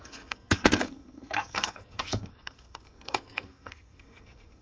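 Pieces of cardstock being handled, tapped and pressed down on a craft mat: a run of light, irregular clicks and taps that dies away near the end.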